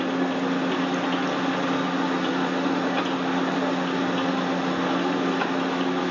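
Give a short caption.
Horizontal milling machine running, its disc gear cutter milling the teeth of a motorcycle rear sprocket under a stream of coolant.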